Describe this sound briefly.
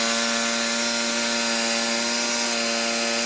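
Wood-Mizer LT40 Hydraulic portable band sawmill running: its engine holds a steady high note through each cut.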